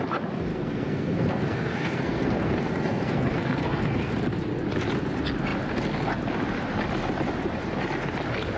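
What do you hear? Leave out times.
Steady rushing noise of wind buffeting a body-worn camera's microphone, mixed with surf washing over shoreline rocks, with a few light clicks along the way.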